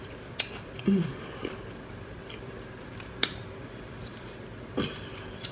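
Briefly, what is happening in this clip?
Close-up chewing of fried chicken wings.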